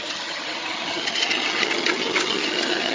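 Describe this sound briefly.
HO-gauge model train rattling along its track, with irregular small clicks from the wheels over the rails.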